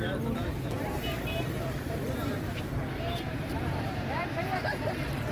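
Open-air market ambience: scattered voices of people talking around the stalls over a steady low drone.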